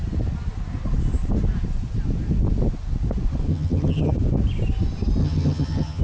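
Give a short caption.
Birds chirping.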